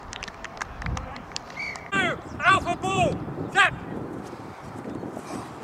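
Rugby players shouting calls across the pitch, loudest twice in the middle of the stretch, after a scatter of sharp clicks in the first two seconds.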